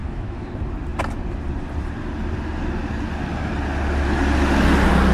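A car passing on the street, its noise building to a peak about four and a half seconds in and then falling away, over a steady low traffic rumble. A single short click about half a second in.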